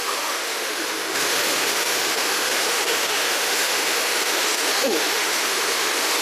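Steady hiss of background noise that gets louder about a second in, with one short falling call a little past halfway.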